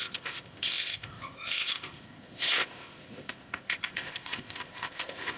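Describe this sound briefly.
Socket ratchet clicking in short bursts of rapid clicks as it is swung back and forth, tightening the castellated injector nuts on a Mercedes diesel engine to stop the injectors leaking.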